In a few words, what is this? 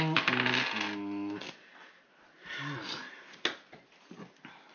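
dice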